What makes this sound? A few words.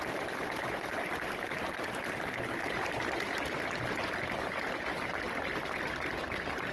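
applause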